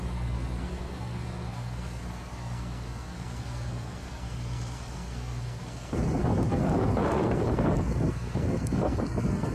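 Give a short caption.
Military vehicle diesel engines idling with a steady low hum.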